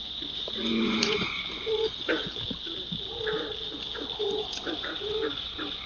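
Wetland frog chorus at night: a steady high-pitched trill with many short, repeated lower calls over it, and one longer pitched call about a second in.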